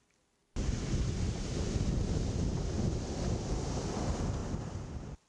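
Sea waves breaking on a shingle beach, with wind buffeting the microphone. The sound starts abruptly just under a second in and cuts off abruptly near the end.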